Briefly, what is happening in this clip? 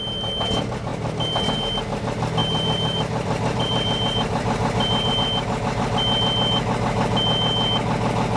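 Knocks and clicks of getting into a big-rig cab.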